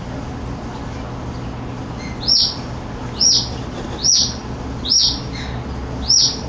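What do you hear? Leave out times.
A bird calling.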